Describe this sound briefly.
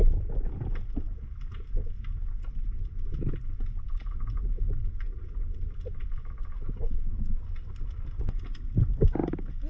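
Muffled underwater sound of a diver's camera.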